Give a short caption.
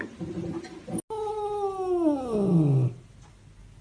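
Domestic cat yowling.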